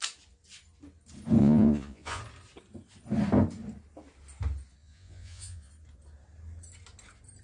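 Clinks and light knocks of steel plates, bowls and spoons on a table, with two brief vocal sounds about one and a half and three and a half seconds in that are the loudest things heard.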